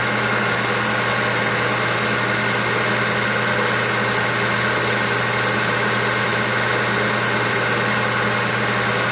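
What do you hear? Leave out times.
Home-movie film projector running, a steady motor hum and whirr that holds unchanged throughout.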